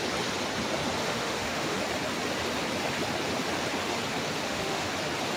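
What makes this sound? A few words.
river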